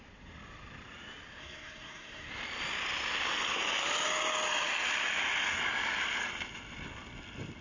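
Brushless electric motor whine and tyre hiss of a Traxxas E-Revo RC truck running on 6-cell LiPo over gritty pavement. It builds as the truck comes close, is loudest about three and a half seconds in, then fades as it moves away.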